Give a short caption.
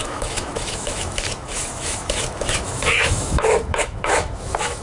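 Chef's knife chopping garlic with coarse sea salt on a wooden cutting board, working it into a garlic paste: a run of irregular knocks of the blade on the wood.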